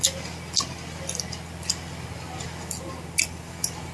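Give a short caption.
A person chewing and crunching fuchka (panipuri), the crisp hollow puri shells cracking in the mouth as faint scattered crunches.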